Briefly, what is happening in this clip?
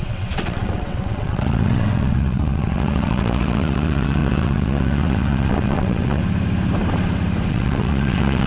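Yamaha V Star 1300 Deluxe's V-twin engine running under way, its pitch rising several times as it accelerates, over wind noise on the microphone.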